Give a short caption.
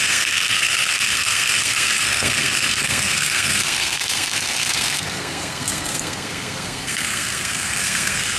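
Chicken breast and vegetables sizzling on a hot cast-iron grill pan, a steady hiss.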